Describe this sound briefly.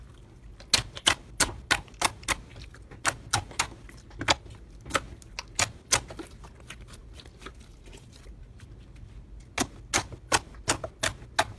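Hands squishing and stretching clear slime.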